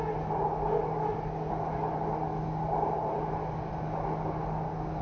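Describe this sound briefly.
An MRT metro train running steadily along an elevated track, heard from inside the carriage: an even running rumble with one constant low hum.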